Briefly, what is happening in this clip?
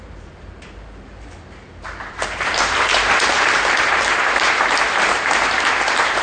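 Audience applauding: a few scattered claps.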